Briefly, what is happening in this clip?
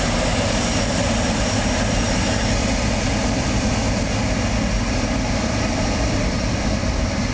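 Boeing 777-300ER's GE90 turbofan engines running at taxi power as the airliner rolls past at close range.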